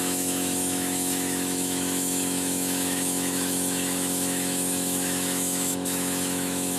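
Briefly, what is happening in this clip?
Compressed-air paint spray gun hissing steadily over the constant hum of the air compressor that feeds it.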